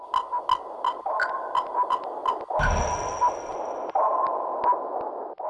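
Metronome ticking about three times a second over a steady clatter of a bullet-time array of Canon SL1 DSLR shutters firing one after another. About two and a half seconds in comes a loud burst with a deep thump, as the remaining cameras fire all at once to freeze the action.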